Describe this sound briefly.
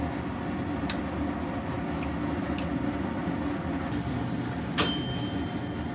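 A few clinks and knocks as a ceramic bowl, a small dish and chopsticks are handled and set down on a plastic cutting board, one clink ringing briefly. A steady low hum lies under them.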